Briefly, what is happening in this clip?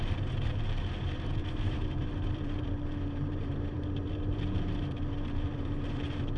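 Ferrari 458 Italia's 4.5-litre V8 running under way at moderate speed over a steady rush of wind and road noise.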